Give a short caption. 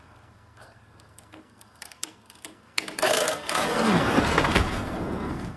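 Box truck's roll-up door.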